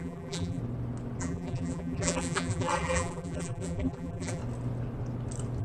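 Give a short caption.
Close-miked mouth sounds of a person chewing food.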